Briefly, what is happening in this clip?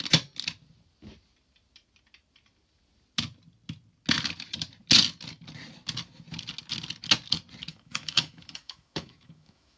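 Hard plastic cube pieces of a DX Zyuohger combining robot toy clicking and snapping together as they are stacked and fitted into place. The sound comes in several bursts of quick clicks and rattles, with short pauses between.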